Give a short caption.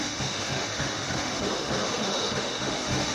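Steady, loud din of running workshop machinery.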